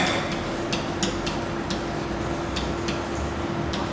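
Pen tip writing on a whiteboard: a run of short, irregular taps and scratches as letters are written, over a steady hum.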